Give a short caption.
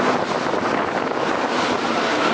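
Hankyu Kyoto Line electric train passing through the station at speed: a loud, steady rush of wheels on rail with rapid clatter.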